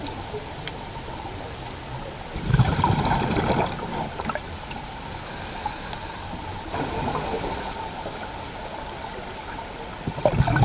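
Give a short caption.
Scuba diver breathing through a regulator underwater.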